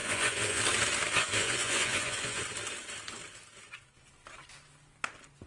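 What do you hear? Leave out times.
Electric hand mixer running, its beaters whirring through chocolate cake batter in a plastic bowl.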